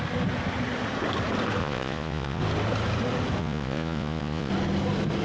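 Steady low hum of a car driving in traffic, engine and tyre noise heard from inside the moving car, with a short tap near the end.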